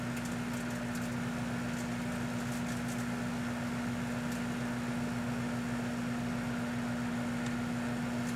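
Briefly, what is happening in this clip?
Proctor-Silex microwave oven running with a steady hum.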